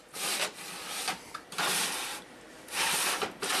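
A metal drawer of a steel tool cabinet dragged out in three scraping pulls, metal sliding on metal, with the reamers and cutters inside shifting.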